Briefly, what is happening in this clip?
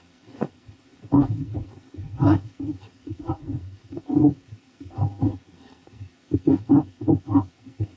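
Parker 45 fountain pen nib scratching across notebook paper in short, irregular strokes as Korean characters are handwritten, with brief pauses between letters. A faint steady low hum runs underneath.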